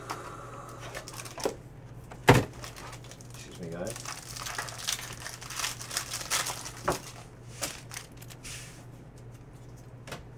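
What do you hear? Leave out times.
Hands opening a 2017-18 Cornerstones basketball card box and handling the cards: scattered cardboard taps and clicks.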